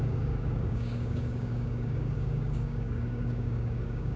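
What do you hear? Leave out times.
Inside the cabin of a 2018 NovaBus LFS CNG transit bus: its Cummins L9N natural-gas engine idling with a steady low hum and a faint regular pulsing.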